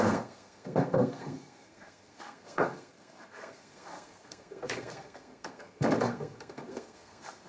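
A series of about six separate knocks and clunks as a steel desktop PC case and its screwdriver are handled on a table: the screwdriver set down and the open case turned around.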